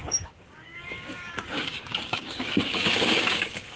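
A short, wavering animal call about a second in. Then a knock, and a rustling clatter as a bowl of live shrimp is tipped into a wicker basket near the end.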